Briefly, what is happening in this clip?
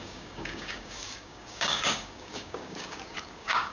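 Wire whisk clinking against a glass mixing bowl as egg yolk is worked into waffle batter.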